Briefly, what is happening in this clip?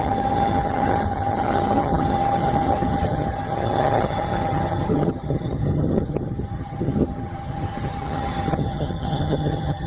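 Jet aircraft engine noise.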